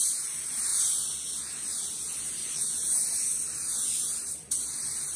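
Air paint spray gun hissing as it sprays paint onto a rifle magazine. The trigger is released for a moment near the end, then pulled again.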